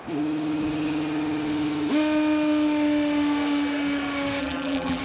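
Ballast train giving a long, steady pitched tone that starts about half a second in, steps up to a higher, brighter pitch about two seconds in, and drops back to the lower pitch near the end.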